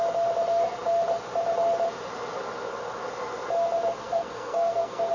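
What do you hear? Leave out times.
Morse code (CW) received on a Yaesu FTDX-1200 transceiver on the 40-metre band: one steady mid-pitched beep keyed on and off in dots and dashes over band hiss, with short pauses between groups. The sending station is signing off ("see you soon, 73").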